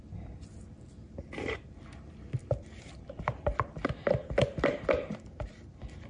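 Irregular clicks and knocks from a clear plastic mixing cup handled in gloved hands while resin is poured from it. They come several a second and grow busier from about two and a half seconds in.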